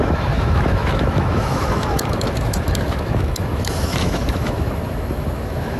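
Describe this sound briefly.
Wind buffeting the microphone of a camera on a moving electric-assist bicycle, mixed with tyre and road noise.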